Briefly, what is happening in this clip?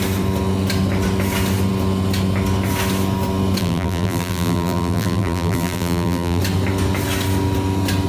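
Vertical form-fill-seal packing machine running in its cycle.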